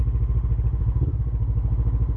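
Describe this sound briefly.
Honda CB500's parallel-twin engine running while riding slowly in traffic, with the throttle opened and closed several times, each opening bringing a rise in engine note over a steady low rumble.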